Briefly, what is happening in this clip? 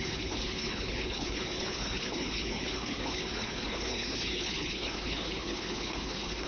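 Steady low engine rumble with scattered light clicks and knocks.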